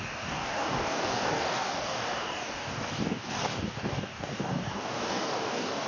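Small waves breaking and washing up on a sandy beach, the surf swelling and ebbing, with wind buffeting the microphone.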